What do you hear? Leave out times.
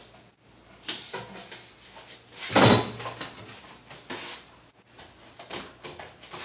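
Handling noise from a hand masker loaded with masking paper and tape.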